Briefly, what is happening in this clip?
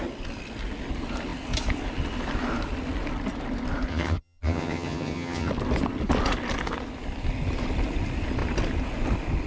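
Giant Trance 3 full-suspension mountain bike riding fast along a dirt singletrack, heard from a camera on the bike: tyre rolling noise and wind rumble on the microphone, with frequent clicks and rattles from the chain and frame over bumps.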